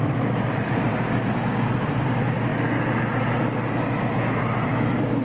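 Steady motorboat engine drone over a rush of wind and water, with no sudden change.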